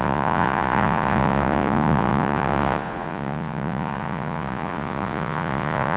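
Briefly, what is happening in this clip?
Car engines accelerating and driving past on a street, with engine notes rising and falling as they rev, over steady road noise.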